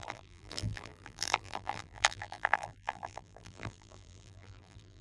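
Metal pliers clicking and clacking against the engine's solenoid and the parts around it as they grip the solenoid to pull it out. The sharp clicks come thick and fast for about three seconds, then thin out to a few.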